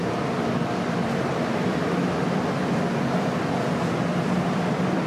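Distillery machinery running: a steady rushing noise with a low, even hum.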